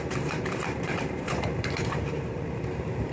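A deck of tarot cards being shuffled in the hands, the cards flicking against each other about three times a second. The shuffling is faint and stops about two seconds in.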